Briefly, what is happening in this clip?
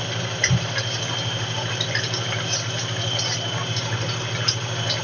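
Coconut-milk broth simmering in an aluminium wok.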